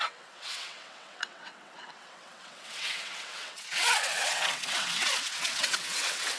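Nylon tent door zipper being pulled, in several rasping strokes from about two and a half seconds in, with the tent fabric rustling. A few light clicks come before it.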